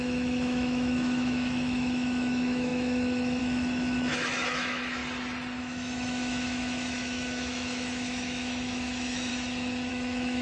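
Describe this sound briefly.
Hydraulic drum crusher's power unit running with a steady hum while the ram works.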